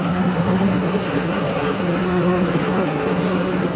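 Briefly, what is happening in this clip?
Claas Jaguar 870 self-propelled forage harvester running under load as it chops maize and blows it into a trailer, with a John Deere tractor running alongside: a steady, loud mechanical drone.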